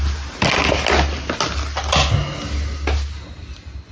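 A metal spoon clicking and tapping, about five light knocks spread over a few seconds, as grated parmesan is spooned out and sprinkled over a plate of spaghetti.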